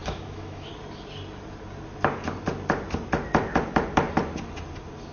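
Cleaver chopping ginger on a plastic cutting board: a few single knocks at the start, then a rapid run of knife strikes from about two seconds in that stops about halfway through.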